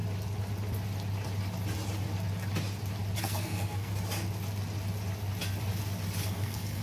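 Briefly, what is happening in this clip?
Breaded chicken cutlets deep-frying in a vat of hot oil: a steady sizzling hiss with a few sharp clicks, over a constant low hum.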